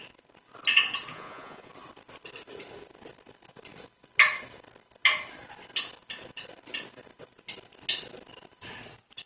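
Soft, irregular squishing and rustling of a hand pressing and flattening moist poha vada dough into a patty, in short bursts at uneven intervals.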